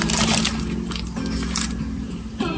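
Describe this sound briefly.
Clear plastic zip bag crinkling and rustling as it is handled.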